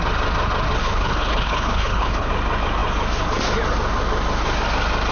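Engine of a tracked all-terrain vehicle idling steadily, a constant low rumble.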